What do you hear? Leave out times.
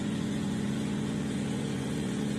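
A Warlock Sportster's 502 HO big-block V8 runs at idle, with the boat out of the water and its sterndrive fed by a garden hose.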